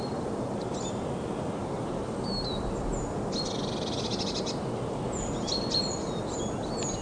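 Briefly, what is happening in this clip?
Birds chirping and calling in a spring meadow-and-woodland soundscape: many short, high calls scattered throughout.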